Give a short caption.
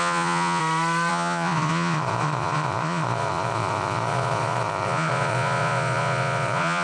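McCulloch SP81 two-stroke chainsaw cutting through a large log under load, its engine note wavering as it pulls.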